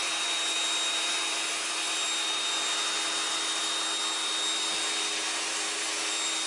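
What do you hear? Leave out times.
Dust extractor running with a steady rush of air.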